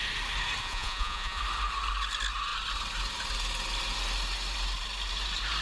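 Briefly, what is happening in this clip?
Racing kart engine running hard on track, its pitch rising and falling several times as the kart slows and accelerates through corners, over a steady low rumble.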